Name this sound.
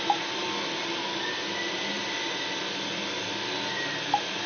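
dripping water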